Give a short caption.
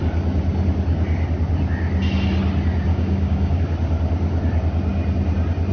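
Locomotive of an express train approaching slowly into a station, its engine running with a steady low pulsing hum.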